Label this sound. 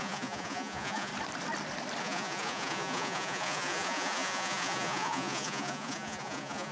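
sea waves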